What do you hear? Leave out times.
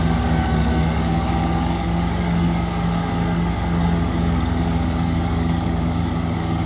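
New Holland 1900 self-propelled forage harvester working in the field, its engine running steadily under load as it chops hay.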